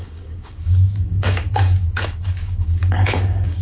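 A deck of oracle cards being handled and shuffled, with a few sharp card clicks and slaps over a low rumble.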